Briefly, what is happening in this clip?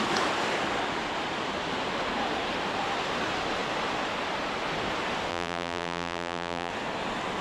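Ocean surf washing onto a beach: a steady rush of breaking waves that swells louder a few times, with some wind buffeting the microphone.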